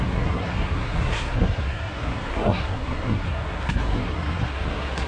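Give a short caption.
Wind buffeting the microphone over the steady rush of a shallow river.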